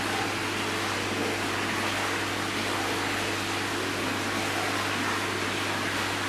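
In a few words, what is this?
running water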